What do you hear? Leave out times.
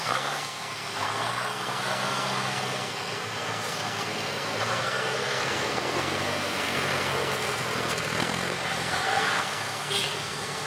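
Engines of off-road 4x4s revving under load as they climb a loose dirt track, pitch stepping up and down with the throttle.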